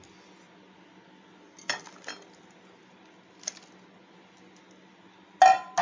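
A spoon clinking and knocking against dishes as curd rice is served into a ceramic bowl. There are a few light clinks around one and a half and three and a half seconds in, and two louder knocks about five and a half seconds in.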